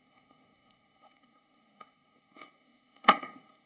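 OtterBox Defender case being taken off an iPhone 3G: a few faint plastic clicks and handling noises, then one sharp snap a little over three seconds in.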